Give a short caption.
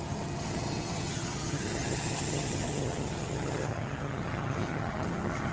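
Road traffic noise: a steady rumble of vehicles and tyres on a busy multi-lane road.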